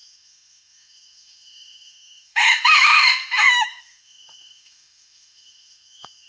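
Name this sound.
rooster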